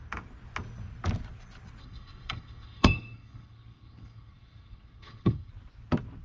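Irregular knocks and thuds as a small sailboat is worked into its dock slip, gear and hull bumping, about seven in all. The loudest is a sharp clank about two and a half seconds in that rings briefly. A low steady hum runs underneath.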